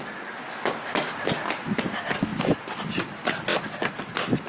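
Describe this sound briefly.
Footsteps of a person running on concrete.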